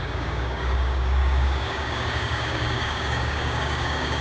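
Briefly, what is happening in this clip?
KiHa 40-series diesel railcar running past close by.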